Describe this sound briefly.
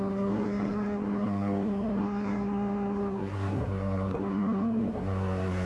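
BMW M3's twin-turbo inline-six engine under hard track driving with a six-speed manual.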